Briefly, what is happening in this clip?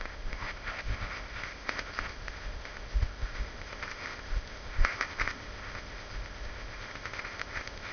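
Muffled rubbing, bumping and wind buffeting from a GoPro strapped to a dog's back as the dog moves.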